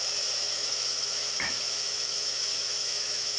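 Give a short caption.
Ginger-garlic paste and onion sizzling in hot oil in a metal pot as they fry toward golden brown: a steady frying hiss with a little stirring.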